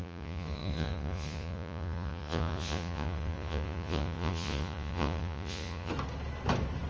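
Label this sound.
garbage truck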